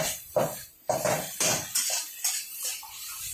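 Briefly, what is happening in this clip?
A metal spatula and ladle clank and scrape against an iron kadai as chicken chilli is stir-fried and tossed over a gas flame, with the food sizzling underneath. The clanking comes in quick clusters of strokes.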